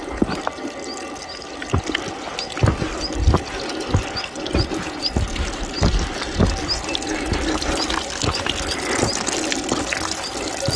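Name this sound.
footsteps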